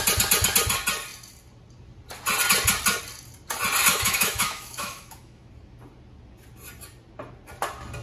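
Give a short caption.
10 hp Briggs & Stratton L-head engine being cranked over by a cordless drill on the flywheel nut during a compression test.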